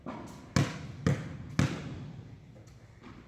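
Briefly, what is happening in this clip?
Basketball bouncing on a hard indoor court: about six separate bounces with an echo in the large hall.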